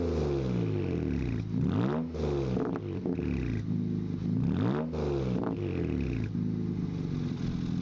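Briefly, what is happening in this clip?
Straight-piped exhaust of a 2007 BMW 335i's N54 twin-turbo inline-six, with mufflers and resonators removed, revved again and again while parked. Each blip rises and falls in pitch, starting at about 1000–2000 rpm.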